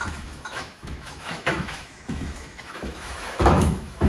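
Scattered light knocks and clicks of handling as a length of crown molding is set on a miter saw stand and clamped in place with a quick-release bar clamp, with a louder knock near the end. The saw is not running.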